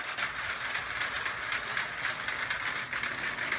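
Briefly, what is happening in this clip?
Car-hauler trailer's rear decks and steel loading ramps lowering under power: a steady mechanical running sound with a low hum and a dense rattle of clicks.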